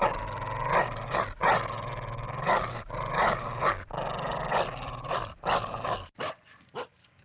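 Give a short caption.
A dog howling: three long howls, each sliding slowly down in pitch.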